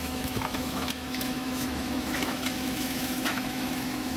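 HP LaserJet Pro M1212nf laser printer running while it prints its configuration report: a steady motor hum with scattered sharp clicks.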